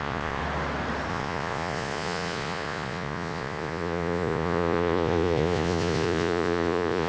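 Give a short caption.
Added soundtrack of a steady rushing noise under low sustained drone tones that shift in pitch.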